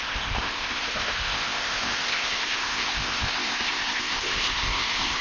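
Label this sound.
waterfall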